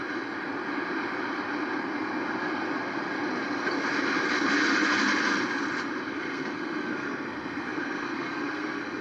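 Freight train cars rolling past at a street crossing, a steady rumble and clatter. About halfway through, a road vehicle passing closer swells louder for a second or two.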